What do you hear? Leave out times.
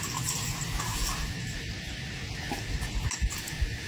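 A weighted cast net being gathered up by hand.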